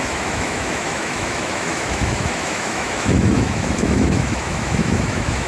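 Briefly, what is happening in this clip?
Heavy monsoon rain falling steadily, a dense even hiss.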